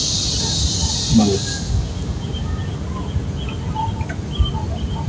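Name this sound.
insect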